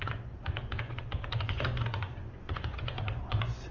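Typing on a computer keyboard: a fast run of key clicks, with a brief pause about two and a half seconds in.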